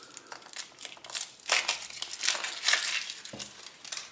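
Foil wrapper of a Kinder Surprise chocolate egg crinkling and crackling as it is peeled off and crumpled, in a run of irregular rustles that dies away near the end.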